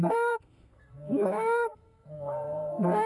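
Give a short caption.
Goose honking.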